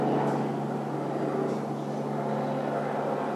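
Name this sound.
helicopter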